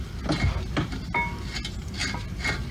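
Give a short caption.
Irregular light metal clicks and clinks, a few ringing briefly, from new brake parts being handled and fitted at the hub: caliper, caliper mounting bracket and pad clips.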